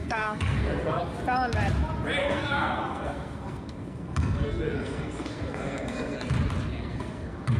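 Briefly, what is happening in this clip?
Basketball being dribbled on a hardwood gym floor amid players' and spectators' shouts and chatter, echoing in the hall.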